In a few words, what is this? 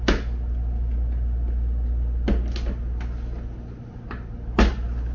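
bassinet mesh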